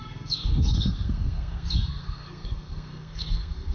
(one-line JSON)
{"title": "Stonės g, Mazūriškės, Lithuania - birds in nature", "date": "2020-05-02 13:08:00", "description": "birds, nature, filed sound, back yard", "latitude": "55.77", "longitude": "21.19", "altitude": "17", "timezone": "Europe/Vilnius"}